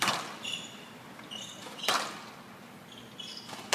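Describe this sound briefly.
Squash rally.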